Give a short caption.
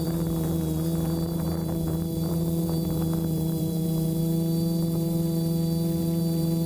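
DJI F450 quadcopter's electric motors and propellers whirring at a steady pitch, heard up close from the camera on the drone's frame.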